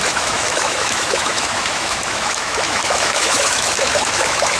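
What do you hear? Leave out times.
Shallow stream running steadily over a gravel bed.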